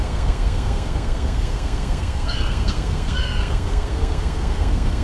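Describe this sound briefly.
Steady low outdoor rumble.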